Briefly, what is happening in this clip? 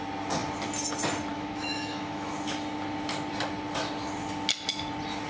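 Heavy metal mould parts for brake-drum casting knocking and clanking as they are lifted, fitted together and set down.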